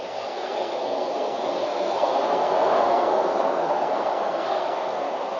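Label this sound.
river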